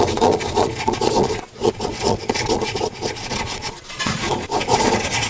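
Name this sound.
metal scraping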